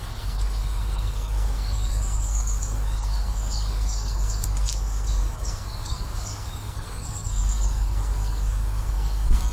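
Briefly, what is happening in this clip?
Songbirds singing, many short phrases and trills, over a low uneven rumble, as picked up by a trail camera's microphone.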